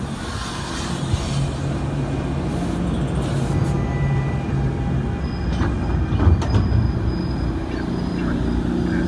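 NJ Transit Arrow III electric multiple-unit train pulling in and slowing to a stop, with a steady low motor hum. A cluster of wheel clicks and knocks over the rails comes just past the middle, and a thin high brake squeal begins about halfway in.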